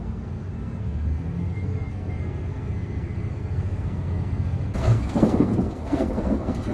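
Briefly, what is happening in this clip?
Running noise inside a KiHa 283 series diesel railcar on the move: a steady low rumble of engine and wheels.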